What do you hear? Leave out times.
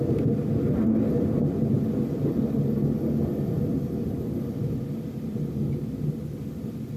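Rolling thunder in a spring thunderstorm.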